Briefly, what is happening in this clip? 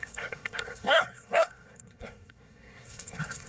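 Dog barking.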